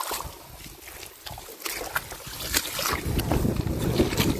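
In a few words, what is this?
wind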